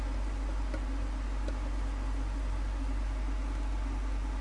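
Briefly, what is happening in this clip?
A screwdriver clicking and knocking against a washing machine motor's carbon-brush holder as the brush is prised out.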